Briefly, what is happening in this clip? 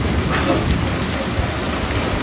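Steady rain falling on shrubs and pavement, a soft even hiss flecked with the ticks of single drops.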